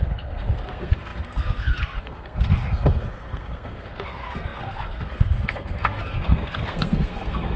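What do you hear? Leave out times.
Wind on the microphone and water noise, with scattered small ticks and knocks, as a spinning reel is cranked to bring a hooked fish up from the bottom.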